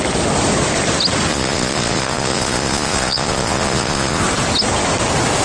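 Wind rushing steadily over open moorland grass, with a small bird's short high call repeated three times, roughly every one and a half to two seconds.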